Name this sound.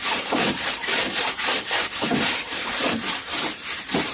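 bamboo rubbing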